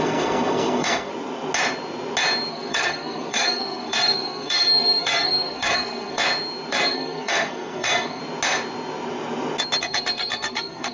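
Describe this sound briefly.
Hand hammer forging a red-hot damascus steel bar on a steel anvil, the anvil ringing with each strike.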